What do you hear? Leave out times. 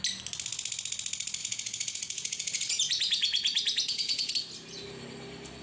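A Fischer's lovebird calls.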